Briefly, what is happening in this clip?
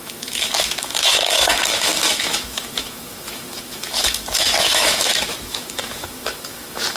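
Foil trading-card pack wrappers crinkling and being torn open by hand, in several bursts.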